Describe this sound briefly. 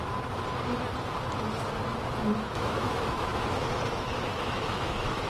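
Honey bees buzzing around an open hive box as bee-covered frames are handled, over a steady outdoor rumble.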